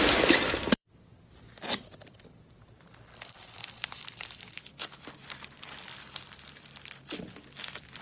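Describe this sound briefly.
Slime being kneaded, squeezed and pressed by hand: quick squishing, crackling and popping sounds.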